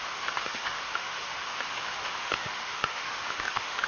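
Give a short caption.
Steady rain falling, with many separate drops ticking close to the microphone.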